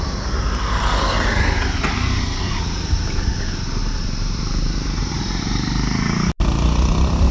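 A vehicle engine running over a steady low rumble, swelling about half a second in. The sound drops out for an instant about six and a half seconds in.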